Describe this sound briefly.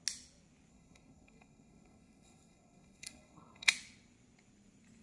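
Iroly Kiyomi 4000 spinning reel being handled and its rotor turned.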